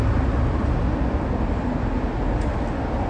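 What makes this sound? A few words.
traffic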